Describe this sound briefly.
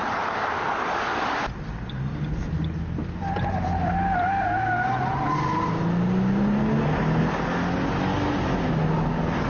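Ford Mustang's 4.0-litre V6 heard from inside the car while driving: a low engine hum.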